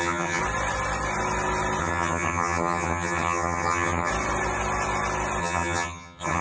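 Harley-Davidson Softail Breakout's V-twin engine idling steadily with the bike standing still. The sound drops out briefly about five and a half seconds in.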